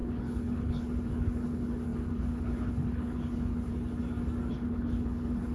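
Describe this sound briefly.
Steady machine hum with a constant low tone over a low rumble, unchanging throughout.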